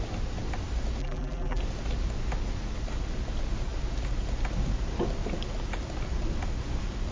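Scattered computer mouse clicks at irregular intervals over a steady low hum, with a faint, even high ticking a few times a second.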